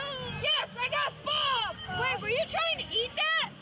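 High-pitched, sped-up character voices chattering too fast to make out words, over a low steady hum.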